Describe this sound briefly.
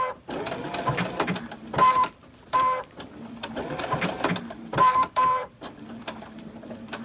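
Sewing machine stitching an applique stitch in short start-and-stop runs, a few stitches at a time, with short beeps between the runs.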